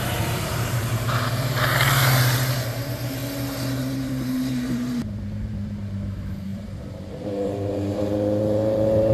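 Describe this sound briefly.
Several motorcycles ridden one after another through a hairpin bend. Each engine note rises and falls with the throttle as the bike sweeps past.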